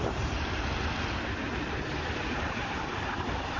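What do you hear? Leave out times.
Street traffic: a steady rumble of motorcycle and car engines and road noise, with short horn toots.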